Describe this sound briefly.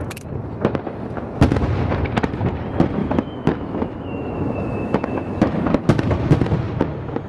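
Aerial firework shells bursting in rapid, irregular succession, loud sharp bangs over a continuous rumble of further bursts.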